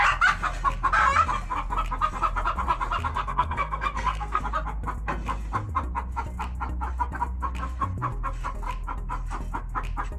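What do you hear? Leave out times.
Chickens clucking steadily, with four short, loud calls from the flock standing out over the chatter.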